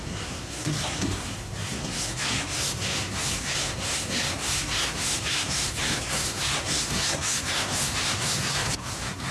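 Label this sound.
scrubbing pad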